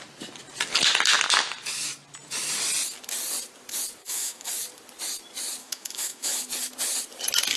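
A loud rattling clatter about half a second in, then an aerosol can of flat black spray primer hissing in a string of short bursts, about two a second, with another brief clatter near the end.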